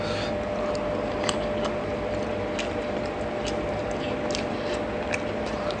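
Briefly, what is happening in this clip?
A person chewing a mouthful of fried fish and rice close to the microphone, with scattered short, sharp mouth clicks and smacks. Fingers pick at the fried fish on the plate, over a steady faint background hum.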